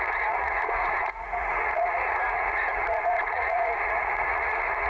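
Yaesu transceiver receiving single-sideband on the 11-metre band: steady, narrow-band hiss with a weak, garbled voice of a distant station barely rising out of the noise. The hiss cuts off suddenly near the end.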